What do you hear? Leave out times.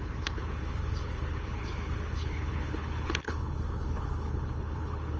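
Diesel engine of a rail track tamping machine running steadily with a low hum as the machine travels slowly along the track, with scattered sharp clicks.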